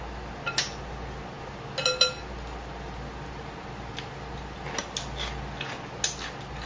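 Eating utensils tapping and clinking against glass serving bowls: a scatter of short clicks, with one brief ringing glass clink just before two seconds in.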